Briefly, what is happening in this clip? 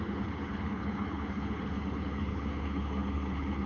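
Komatsu hydraulic excavator's diesel engine running steadily under load while the machine works on a steep truck bed.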